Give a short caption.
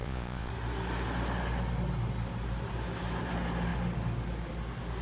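Diesel train running at close range.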